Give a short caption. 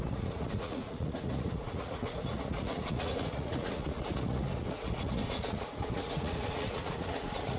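Express train running at speed, heard from on board by an open window: a steady rumble with the wheels clattering over the rail joints.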